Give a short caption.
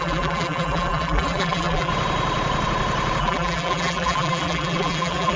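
Wood-Mizer LT35 hydraulic sawmill's engine running steadily, with a steady whine over it, while its hydraulic loader lifts a log onto the mill bed.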